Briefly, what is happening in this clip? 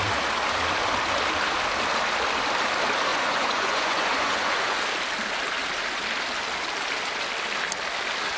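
Shallow mountain stream rushing over rocks.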